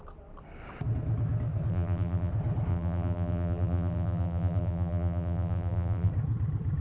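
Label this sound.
motorcycle engine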